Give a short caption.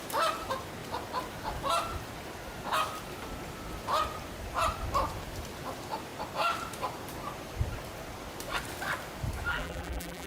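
Farm poultry calling over and over: short pitched calls, sometimes several in quick succession.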